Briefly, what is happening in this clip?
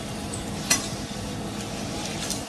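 A knife and hands skinning a freshly killed chicken with its feathers on: scraping and rubbing with a few sharp clicks.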